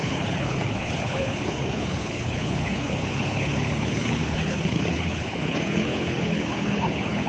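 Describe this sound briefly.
Large tour buses' diesel engines running as they manoeuvre, a steady rumble under the voices of the watching crowd.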